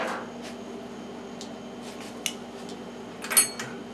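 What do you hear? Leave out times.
Scattered knocks and clatters of tools and parts being handled in a workshop.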